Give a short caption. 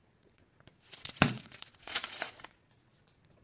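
Thin clear plastic bags crinkling as they are handled and shaken out.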